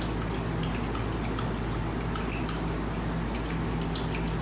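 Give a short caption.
Steady low room hum, with faint, irregular light ticks from a paintbrush dabbing acrylic paint onto a canvas.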